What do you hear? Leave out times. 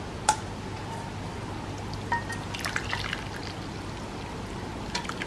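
Syrup being poured from a saucepan through a fine metal mesh strainer into a glass bowl, a faint pour and drip.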